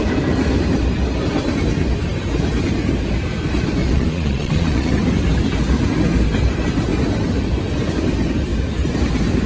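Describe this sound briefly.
Union Pacific manifest freight train cars rolling steadily past a grade crossing: a loud, continuous noise of steel wheels on the rails.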